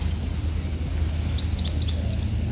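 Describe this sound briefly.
Outdoor ambience.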